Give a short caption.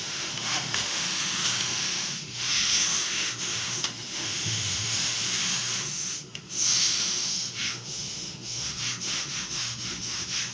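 A cloth rubbed back and forth over self-adhesive contact paper, pressing it flat onto a glass tabletop: a dry swishing hiss in repeated strokes.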